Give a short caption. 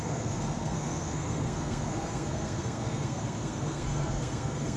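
Steady low mechanical hum and rumble of a giant pendulum amusement ride's machinery as the gondola sways gently near rest, unchanging throughout.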